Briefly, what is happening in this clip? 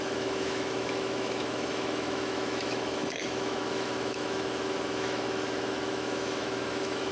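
Steady hum of a running motor, with a few small clicks and scrapes of a metal file prying at the plastic tabs of a smoke detector base.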